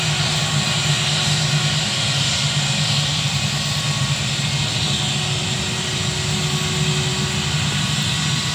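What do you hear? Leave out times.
Airbus A320-232's IAE V2500 jet engines running at low thrust as the airliner rolls out after landing and taxis: a steady rumble with a faint whine, growing slowly louder as it comes nearer.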